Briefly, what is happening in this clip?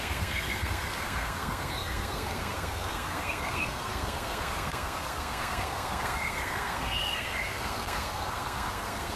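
Outdoor ambience.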